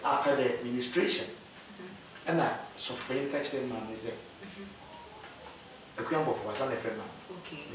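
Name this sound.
voice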